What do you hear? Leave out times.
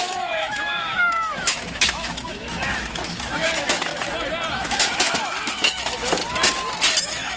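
Steel swords striking plate armour and shields again and again in a full-contact armoured sword-and-shield fight: many sharp, irregular strikes, some ringing briefly, over the voices of a crowd.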